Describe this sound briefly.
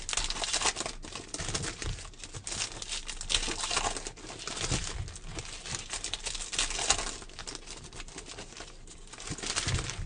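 Foil wrappers of 2020-21 NBA Hoops basketball card packs crinkling and crackling as hands open the packs and crumple the empty wrappers, a busy uneven rustle with many small sharp crackles.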